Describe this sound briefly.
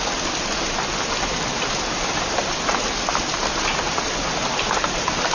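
Steady rain on window glass: a dense, even patter of drops with many small sharp ticks.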